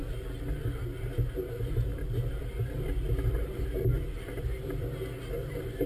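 Wind buffeting the microphone over choppy harbour water sloshing, a steady low rumble, with one short knock about four seconds in.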